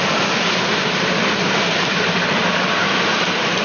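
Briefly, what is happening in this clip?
German class 01 steam locomotives working hard as they pull a special passenger train away from a station, two at the head and a third pushing at the rear: steam exhaust and the rumble of the coaches rolling by. Loud and steady.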